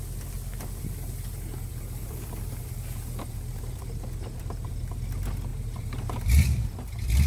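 Engine of an off-road buggy (a Warthog replica) running with a low, steady note as it drives through tall grass, then revving up twice in quick succession near the end.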